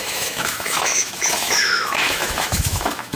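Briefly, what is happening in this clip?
An old folded paper map being unfolded and flattened by hand: the stiff paper rustles and crackles.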